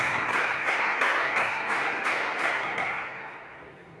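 Applause: many hands clapping after a point in a table-tennis match, dying away near the end.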